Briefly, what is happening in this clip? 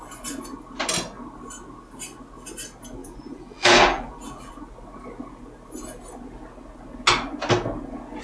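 Kitchen utensils knocking and clinking.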